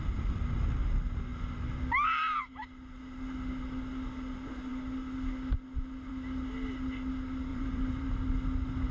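Jet ski running at speed across the water, with wind buffeting the microphone and a steady engine drone. A short high-pitched cry about two seconds in, and a sharp thump around the middle.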